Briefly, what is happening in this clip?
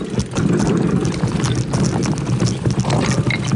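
Mountain bike jolting down a rocky forest trail: a steady metallic rattle from the bike with many irregular knocks as the tyres hit rocks and roots.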